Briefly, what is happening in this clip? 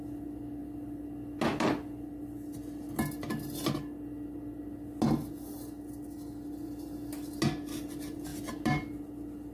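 Sharp metal clinks and knocks of cookware around a stainless steel pan, about nine of them at irregular intervals, over a steady low hum.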